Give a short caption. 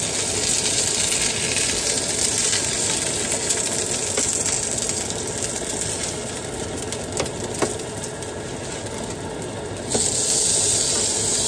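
Breaded fish fillets sizzling in oil in a frying pan, a steady hiss.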